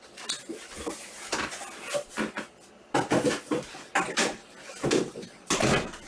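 Trading cards and card packs being handled: a string of irregular rustles, taps and clicks, the loudest a sharp knock about five and a half seconds in.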